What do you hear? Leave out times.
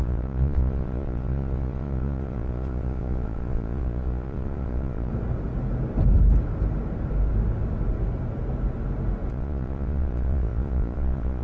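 Car cabin noise while driving: a steady low rumble of tyres and engine.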